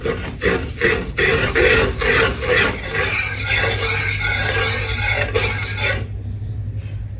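Wire whisk scraping and swishing against a metal pan as flour is whisked into milk to make a batter. Quick strokes come first, then a smoother circling swish that stops about five and a half seconds in.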